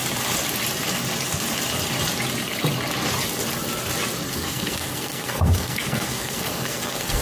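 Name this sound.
frying pan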